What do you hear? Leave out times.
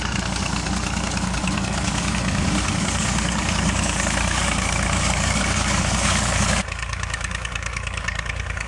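Tractor engine running while driving a towed flail mulcher that chops down tobacco plants.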